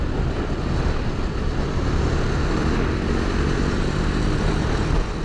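KTM 390 Duke's single-cylinder engine running steadily at a cruise of about 30 mph, under a steady rush of wind noise.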